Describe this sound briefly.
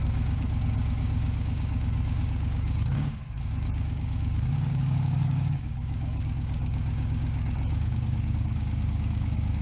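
Rock buggy's engine running steadily under load as the buggy crawls up a rock ledge.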